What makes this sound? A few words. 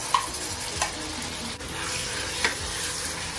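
frying food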